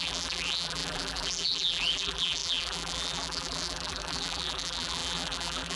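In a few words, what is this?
bird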